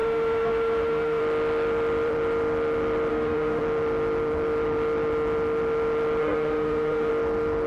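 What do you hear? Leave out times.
Yamaha MT-09's inline three-cylinder engine through a Yoshimura R55 slip-on exhaust, heard while riding at a steady cruise.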